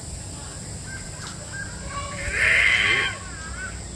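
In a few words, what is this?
animal call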